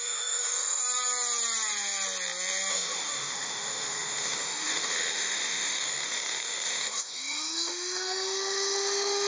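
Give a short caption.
Dremel rotary tool with a cutting wheel whining as it cuts through the folding-grip mount on an airsoft MP7's body, louder and harsher while the wheel bites.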